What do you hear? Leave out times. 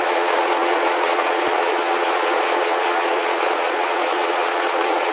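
Fast-flowing river rushing and churning over a snagged log, a steady hiss of moving water with little low rumble.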